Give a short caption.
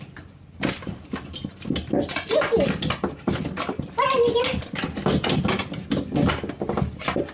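Siberian huskies whining and yowling in short pitched calls.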